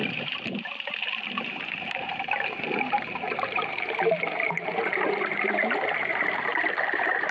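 Water rushing and sloshing around an underwater camera as it is swung up off the seabed: two low whooshes near the start, then a steady bubbling, crackling hiss that grows louder toward the end.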